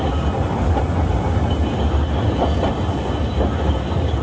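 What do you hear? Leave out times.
Hiroshima Electric Railway 1900-series streetcar running on its rails with a steady low rumble.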